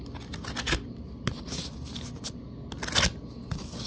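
Tarot cards being laid down one after another on a wooden tabletop: a string of light, irregular card taps and slides.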